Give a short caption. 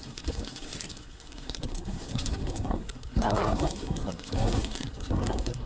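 Mountain bike riding fast down a bumpy dirt track: wind buffeting the microphone over the rumble and rattle of tyres and frame, with a few sharper knocks from bumps.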